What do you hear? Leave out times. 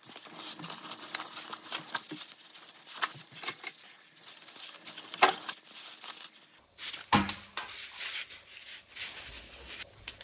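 Rustling, crinkling and light scraping of a fabric door draught excluder being handled, with irregular tearing sounds as its white backing strip is peeled away.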